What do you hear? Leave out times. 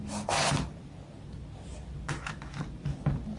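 Chef's knife cutting a raw eggplant on a cutting board: quiet, irregular slicing strokes and light knocks of the blade on the board, coming in a few short clusters.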